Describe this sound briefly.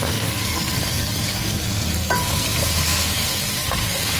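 Chopped onion, celery and carrot sizzling in a stainless steel pot while being stirred with a wooden spoon, with scattered knocks of the spoon against the pot.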